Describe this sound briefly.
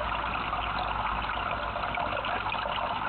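Water trickling and splashing steadily.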